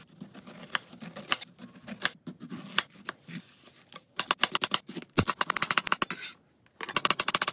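Chef's knife cutting on a cutting board: slower cuts through a fresh pineapple, then fast runs of the blade clicking against the board while slicing radishes, with a brief pause between the runs.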